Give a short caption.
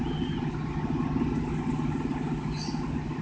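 A steady low mechanical hum, like an engine or motor running, with no change in pitch.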